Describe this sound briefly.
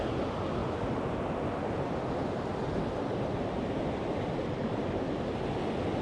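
Rushing water of a mountain stream or falls.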